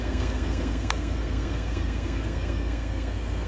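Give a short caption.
Passenger train of Corail coaches rolling away on the rails, its running noise fading steadily as it leaves.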